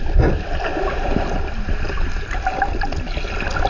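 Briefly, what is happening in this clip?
Muffled underwater sound of shallow seawater picked up by a submerged camera.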